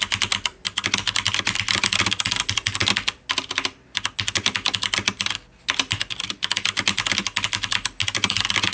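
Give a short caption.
Steady typing on a WASD V2 tenkeyless mechanical keyboard with Cherry MX Brown switches: a dense, fast stream of key presses and keycap clatter, broken by a few brief pauses.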